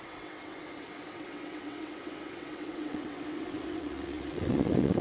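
Powered paraglider trike's engine and propeller droning steadily in flight, with a louder rushing burst of wind noise on the microphone about four and a half seconds in.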